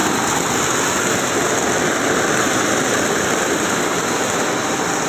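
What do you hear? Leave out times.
Fire water pump running.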